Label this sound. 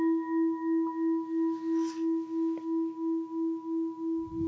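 singing bowl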